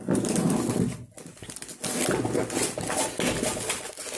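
Cardboard shipping box being torn and pulled open by hand: irregular tearing, crinkling and scraping of the packaging, with a few sharper taps.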